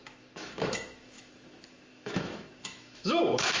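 Hands handling a CPU tower cooler and its fan clips on a motherboard: a sharp click about a second in, a couple of softer knocks, and louder handling noise near the end.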